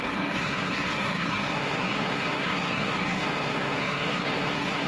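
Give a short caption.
Old portable gasoline generator pull-started: a few short pulls.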